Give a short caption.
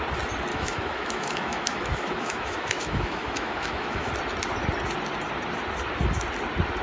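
A small slip of paper being folded by hand: light crackles and rustles of paper, with a few soft thumps of hands on cloth, over a steady background hiss.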